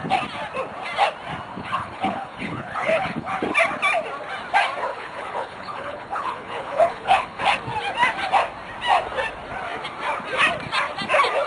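Dogs barking and yipping in quick, excited bursts over and over, mixed with people's voices.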